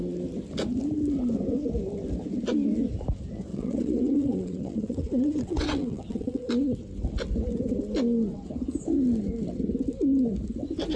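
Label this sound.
pigeon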